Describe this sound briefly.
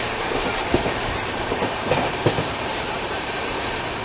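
Passenger train running on rails while another train's coaches pass close alongside on the next track: steady rumble and wheel clatter with a steady hum underneath.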